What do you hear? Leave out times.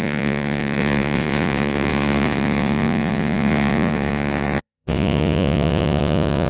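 Diesel engines working under load: a farm tractor hauling a trolley of dug earth and a tracked SDLG excavator digging.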